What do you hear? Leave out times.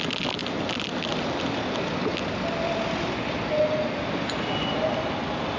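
Steady wind rush on the microphone of a moving ride-along camera.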